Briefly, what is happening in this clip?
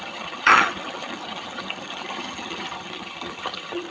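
Pot of tinolang manok (chicken soup) boiling on the stove: a steady bubbling hiss as it cooks.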